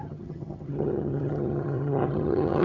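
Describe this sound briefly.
Subaru Impreza WRX STI rally car with a turbocharged boxer engine.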